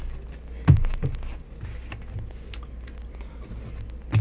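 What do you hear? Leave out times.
Stacks of trading cards in plastic sleeves and toploaders being handled and sorted on a table.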